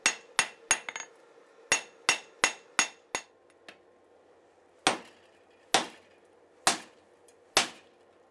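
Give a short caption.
Smithing hammer striking glowing 80CrV2 steel on an anvil, each blow ringing.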